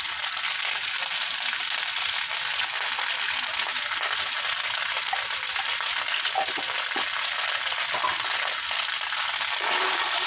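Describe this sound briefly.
Panta rice frying in an oiled pan with a steady sizzle, stirred and scraped with a metal spatula.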